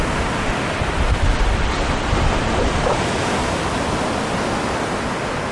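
Wind on a phone microphone: a steady rushing hiss with gusty low buffeting over the first three seconds, easing after that.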